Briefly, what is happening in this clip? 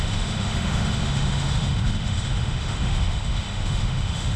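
Kawasaki Versys 250 motorcycle running at a steady cruise, its engine hum mixed with a constant low wind rumble on the microphone.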